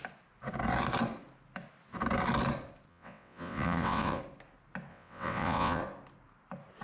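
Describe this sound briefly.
Carving gouge pushed by hand through a hard elm bowl blank, cutting across the grain.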